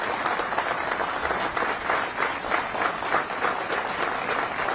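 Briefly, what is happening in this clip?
Crowd applauding, a dense and steady patter of many hands clapping.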